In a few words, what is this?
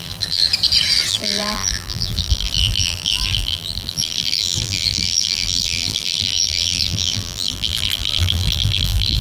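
birds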